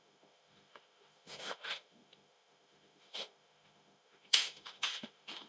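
Paper rustling and flapping as the cover and pages of a thin paperback picture book are opened and turned, in a few short scattered bursts; the loudest, a sharp flap of a page, comes a little under four and a half seconds in.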